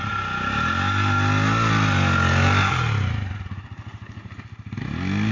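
Dirt bike engine running under throttle, the revs rising and falling. It eases off about three seconds in and picks up again near the end.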